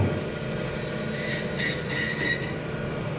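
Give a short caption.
Butcher's meat bandsaw running with a steady hum.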